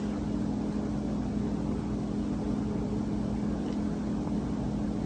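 Steady low background hum with a couple of faint held tones, unchanging throughout.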